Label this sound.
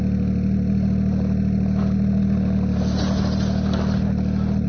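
snowmobile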